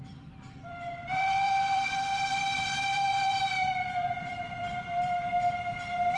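Steam locomotive's whistle blown in one long blast of about five and a half seconds, its pitch sagging slightly and then jumping up just before it cuts off. A faint regular beat runs underneath.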